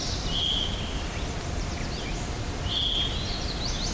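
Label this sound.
songbird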